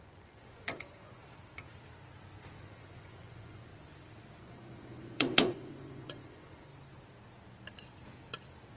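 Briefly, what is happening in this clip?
A metal fork clinking against a metal skillet a few times as pieces of breaded liver are pushed down into gravy.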